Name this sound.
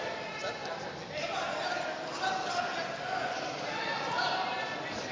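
whistle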